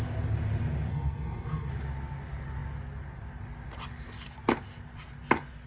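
A plastic soap case and soap bar handled in the hands, giving about four sharp clicks and taps in the last two seconds, over a low steady hum.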